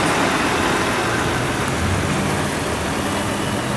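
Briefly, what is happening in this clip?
Truck engine running as the truck passes close, amid steady traffic noise.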